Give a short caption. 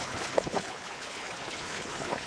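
Water rushing past a small sailboat's hull as it sails on a broad reach, a steady hiss with a few sharper splashes of chop in the wake, and wind.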